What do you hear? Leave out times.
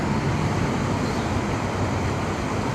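Steady rush of river water over rocky shoals.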